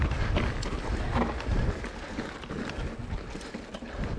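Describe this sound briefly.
Wind buffeting the microphone.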